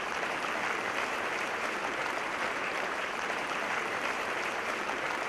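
An audience applauding: steady, continuous clapping from many hands.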